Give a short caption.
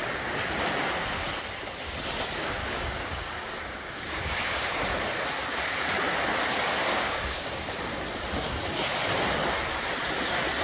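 Small sea waves breaking and washing up a sandy beach.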